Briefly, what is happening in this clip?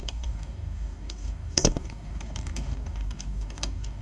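Computer keyboard typing: keys clicking in quick irregular runs.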